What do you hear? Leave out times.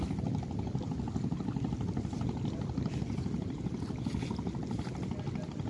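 Steady low rushing noise of wind buffeting the microphone, mixed with choppy river water lapping at the bank.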